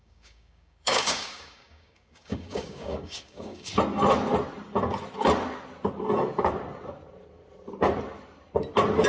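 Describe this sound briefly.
Steel excavator bucket shank knocked and slid about on a steel welding table.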